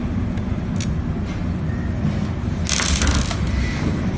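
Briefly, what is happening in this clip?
Hands and a small screwdriver working on a car stereo head unit's housing.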